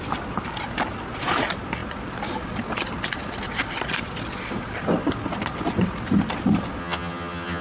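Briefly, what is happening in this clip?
A strip of white paper being folded and creased by hand on a wooden tabletop: faint, irregular crinkles, taps and short rustles.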